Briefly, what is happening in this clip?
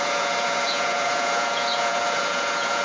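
Above-ground pool filter pump running, a steady hum of several held tones.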